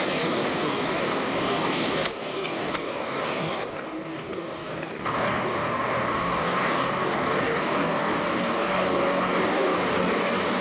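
Diesel railcar running as it comes in along the platform and passes close by: a steady engine drone. The sound drops sharply about two seconds in and comes back just after five seconds.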